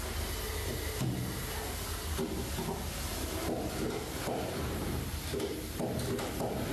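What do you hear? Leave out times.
Water spraying from a handheld shower head onto a tiled bathroom floor, a steady rush of water, with a spin mop working over the wet tiles.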